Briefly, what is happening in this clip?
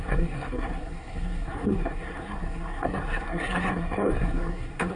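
Choppy water slapping against the bow of a small boat held at a buoy.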